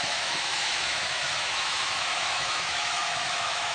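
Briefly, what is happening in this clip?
HO-scale model train running on the layout: the Jouef SNCF CC 72074 diesel locomotive's sound decoder plays diesel engine sound through its small speaker, over the rolling noise of the Corail coaches' wheels on the track.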